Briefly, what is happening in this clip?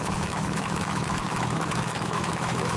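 Hooves of several gaited horses singlefooting on a paved road.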